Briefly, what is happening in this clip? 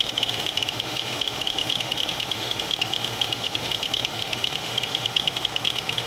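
GM 3400 3.4-litre V6 engine running at a steady idle, with a fast, even ticking rattle from a bad, broken power steering pump pulley.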